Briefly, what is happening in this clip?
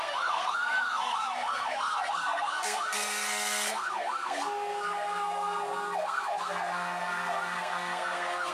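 Sirens of several old fire trucks sounding at once as the column drives past, many rising and falling wails overlapping, some cycling quickly. Long steady horn notes sound now and then over them.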